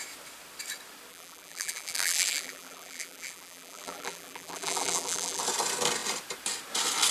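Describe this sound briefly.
A machete's rusty tang being ground on a belt sander, roughening the steel so glue will grip.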